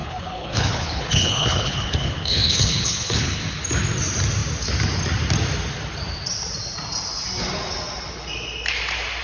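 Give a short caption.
Pickup basketball on a hardwood gym floor: a basketball dribbling and bouncing in repeated thuds, with sneakers squeaking in short high chirps, all ringing in a large gym hall.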